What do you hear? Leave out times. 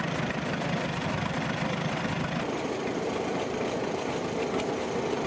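Vintage tractor engines running steadily.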